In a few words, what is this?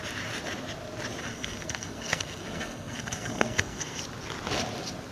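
plastic sleeve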